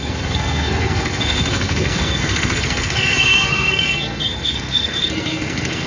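Motorcycle engines running close by in slow street traffic, a steady low rumble, with a few short faint high tones about two and a half to three and a half seconds in.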